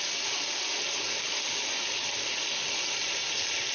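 Spice masala in a cooking pot sizzling and bubbling hard as a steady hiss, with chickpea cooking stock added to the hot oil.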